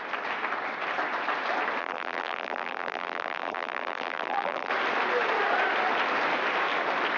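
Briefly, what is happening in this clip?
Audience applauding.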